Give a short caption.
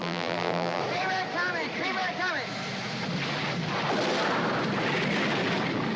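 War-film battle soundtrack: a continuous barrage of artillery shell explosions and gunfire, with tank guns firing.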